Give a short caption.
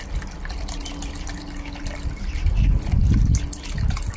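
Small submersible fountain pump spraying a jet of water that splashes and drips back into a shallow metal basin, a steady mix of splashing and trickling. Several louder low rumbles come and go over it.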